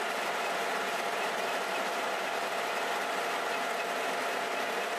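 Metal lathe running, its chuck spinning while a hand-fed cutting tool turns down a lathe centre held in the chuck. A steady machine whir with a constant whine, even throughout.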